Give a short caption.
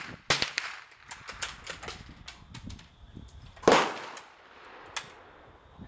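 .22 rimfire gunshots from more than one gun: a rapid, irregular string of sharp cracks, a couple of dozen in all.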